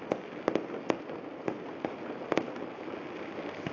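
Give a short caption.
Distant fireworks display: a continual run of bangs and crackling bursts over a steady low background noise.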